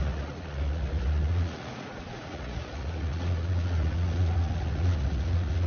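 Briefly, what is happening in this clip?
Tofaş car's engine running, heard from inside the cabin as a deep rumble, with a steady hiss of rain on the car.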